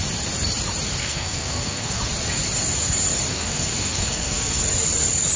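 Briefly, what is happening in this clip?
A steady, high-pitched chorus of summer insects buzzing without pause, its pitch dipping slightly a couple of times.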